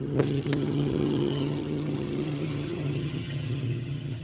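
A motor vehicle's engine running with a low, steady drone, with one sharp tap about half a second in.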